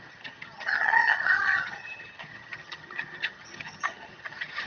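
A rooster crowing once, a pitched call lasting about a second, starting just under a second in.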